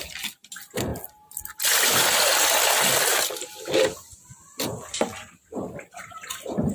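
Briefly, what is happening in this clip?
Seawater poured from a container into a plastic basin.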